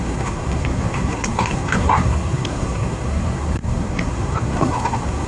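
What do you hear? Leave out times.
Light handling noise: a few scattered clicks and taps of a pierced goose eggshell being worked with the fingers as the egg is emptied into the water.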